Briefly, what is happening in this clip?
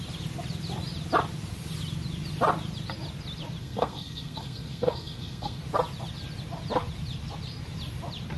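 Domestic fowl clucking.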